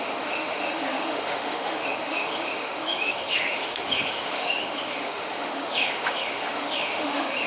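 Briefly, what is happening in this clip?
Bees humming steadily as they work the blossoms of a flowering holly tree, with a bird chirping in short, repeated phrases over the drone.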